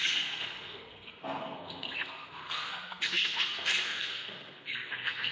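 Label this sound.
budgie chick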